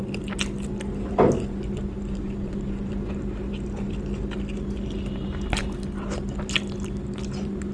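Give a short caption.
A person eating curry and rice close to the microphone: chewing and biting with wet mouth sounds and scattered sharp clicks, over a steady low hum.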